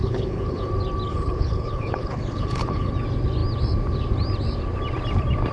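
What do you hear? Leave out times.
Norfolk Southern freight train running by with a steady low rumble and a faint steady whine.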